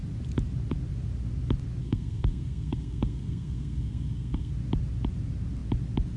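Stylus tip clicking against a tablet's glass screen during handwriting: a dozen or so short, sharp, irregularly spaced taps over a steady low hum.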